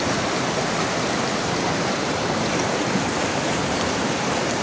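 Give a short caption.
Fast-flowing mountain river rushing over choppy rapids, heard close to the water surface: a steady, even rush of water.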